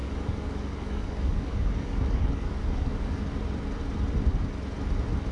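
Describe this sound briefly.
Steady hum of a running motor vehicle's engine, with gusty wind rumbling on the microphone.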